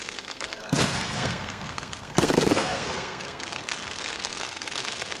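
Fireworks going off: two loud bangs about a second and a half apart, each fading off in a rumble, over a steady crackle.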